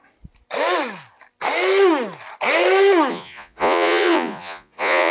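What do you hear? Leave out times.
Hand-held immersion blender pulsed in short bursts in a mortar, blending a pounded chilli, garlic, shallot and shrimp paste.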